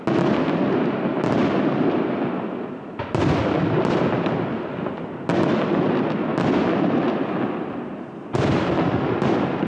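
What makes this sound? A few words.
fireworks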